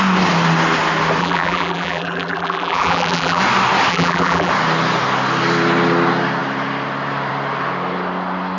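BMW M3 and M4 Competition twin-turbo straight-six engines and exhausts running hard as the cars drive past at speed. The engine note holds and steps in pitch, and the sound changes abruptly about three seconds in.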